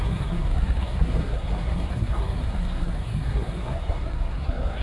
Meet, Sony PCM D50 + Soundman OKM II